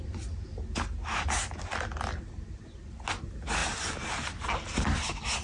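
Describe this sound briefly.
Worn rubber flip-flops being moved about and stepped on over a hardwood floor: soft scuffing and scraping, broken by a few sharp taps.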